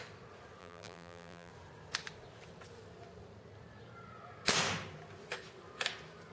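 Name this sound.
air gun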